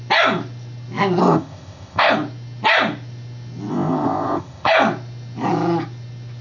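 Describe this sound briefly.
Scottish terrier puppy barking at a toy pacifier: about fifteen sharp barks at irregular intervals, a few of them longer and drawn out.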